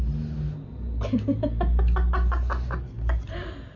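A person laughing: a quick run of short voiced bursts, about five a second, starting about a second in and lasting about a second and a half.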